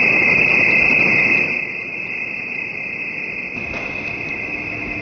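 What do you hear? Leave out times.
A chorus of crickets trilling steadily in a high, unbroken band.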